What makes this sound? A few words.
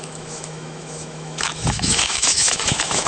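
handling noise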